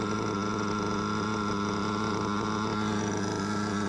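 Modded Novarossi P5-based nitro engine in an RC buggy idling steadily with the car at rest, holding one even pitch.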